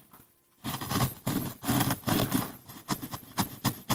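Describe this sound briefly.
A wooden stick scraping and poking in a small plastic funnel, working glitter sand down into a plastic sand-art bottle.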